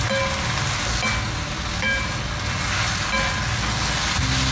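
Noodles and vegetables stir-frying in a nonstick wok: a steady sizzle, with the spatulas knocking against the pan four times, each knock ringing briefly.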